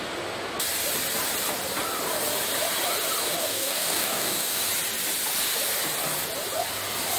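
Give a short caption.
Steady factory-floor noise of a car body shop: a dense hiss and rush of machinery and air.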